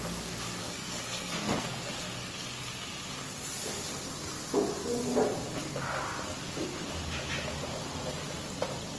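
Food frying and sizzling in a pan, a steady hiss, with a few short louder sounds about halfway through.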